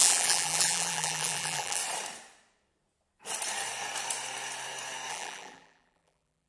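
Thermomix food processor on turbo mode, its blade at 10,700 RPM grinding toasted black sesame seeds and rock sugar into a paste. Two pulses of about two and a half seconds each, a second apart, each winding down as the blade stops.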